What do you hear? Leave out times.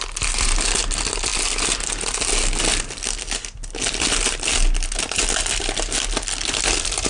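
Clear plastic packaging crinkling and rustling as it is worked open by hand around a bundle of small bags of diamond painting drills. The rustle goes on irregularly, with a couple of brief pauses.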